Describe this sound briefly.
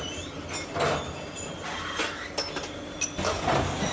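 Thread-rolling machine running steadily as it rolls threads onto steel rotor shafts, with frequent irregular metallic clanks and knocks over a constant machine hum.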